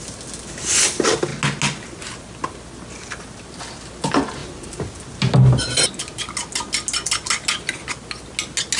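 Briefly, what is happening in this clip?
A few knocks.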